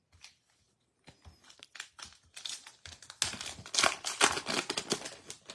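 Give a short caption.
The foil wrapper of a Topps Series 1 baseball card pack being torn open and crinkled by hand.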